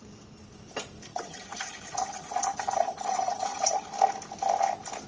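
Boiling water poured from a stainless steel saucepan into a glass Pyrex measuring cup: a knock about half a second in, then a splashing stream for about four seconds that stops shortly before the end.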